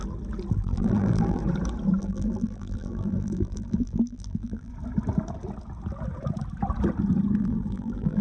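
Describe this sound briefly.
Muffled sloshing and gurgling of water heard from underwater, with many small clicks and crackles throughout.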